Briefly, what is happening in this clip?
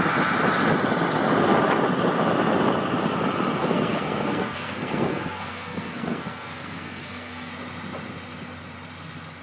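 Steam-hauled passenger train behind the C57 180 rolling past.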